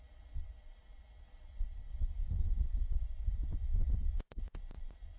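Low rumbling gusts of wind on Mars, picked up by the Perseverance rover's microphone. The rumble swells about one and a half seconds in and cuts out twice, very briefly, near the end.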